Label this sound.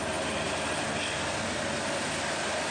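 bus horn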